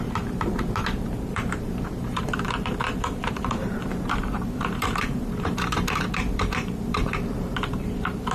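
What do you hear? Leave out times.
Typing on an Asceny One 60% mechanical keyboard with Gateron brown switches.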